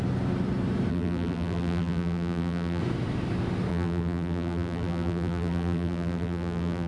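Inside a car cabin on a wet highway: steady engine hum with tyre and road noise.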